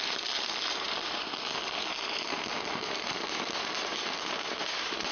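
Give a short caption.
Stick (MMA) welding arc of a ZELLER 480 aluminium-silicon electrode on thin aluminium sheet, crackling steadily with a dense run of sharp pops, at a current set around 70–80 A.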